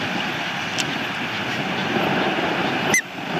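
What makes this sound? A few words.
ambient noise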